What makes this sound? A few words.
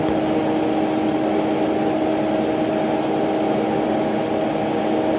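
motor hum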